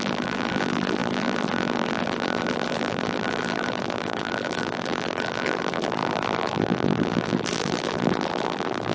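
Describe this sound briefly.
Toyota forklift running as it manoeuvres, its reversing alarm beeping in three spells of evenly spaced beeps.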